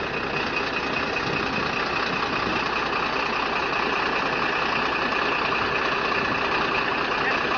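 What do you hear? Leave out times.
A vehicle's engine running steadily, heard from inside the vehicle, as a constant even drone.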